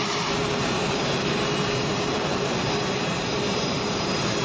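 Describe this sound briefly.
The F-22 Raptor's twin Pratt & Whitney F119 turbofan engines running on the ground with a steady jet rush.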